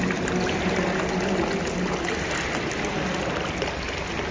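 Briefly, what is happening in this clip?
Indoor ornamental fountain: thin streams of water running steadily from its spouts and trickling into the metal basin.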